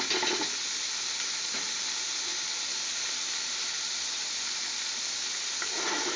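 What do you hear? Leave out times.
Chopped onions and garlic sizzling steadily in hot oil in a large metal pot.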